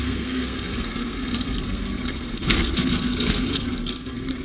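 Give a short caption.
Side-by-side utility vehicle's engine running under way, its pitch rising and falling with the throttle, over a steady noise of drivetrain and terrain, with a few brief knocks.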